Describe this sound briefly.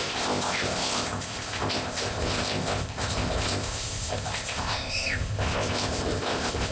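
A plastic sack of powdered plaster rustling and crinkling as it is shaken and emptied onto a heap on the floor, the powder pouring out with a soft hiss. Birds call in the background.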